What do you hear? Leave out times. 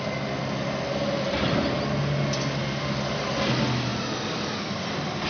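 Heavy truck engines running steadily, the engine note changing a few times.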